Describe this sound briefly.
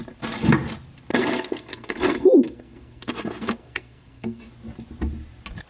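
Crinkling and rustling of a Keebler cookie package being handled while cookies are pulled out.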